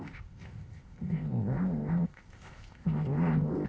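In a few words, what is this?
cat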